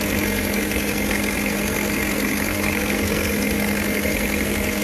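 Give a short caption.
Van engine idling steadily at about 1,000 rpm, a constant hum with no change in speed.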